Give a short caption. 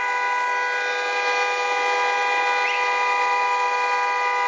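A horn blaring without let-up, one steady two-note chord that never changes pitch, over a constant noisy hiss.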